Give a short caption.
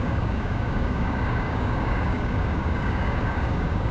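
Kintetsu 7000 series third-rail train running steadily at speed through a tunnel, heard from inside the driver's cab. A constant rumble of wheels on rail carries a faint steady high tone.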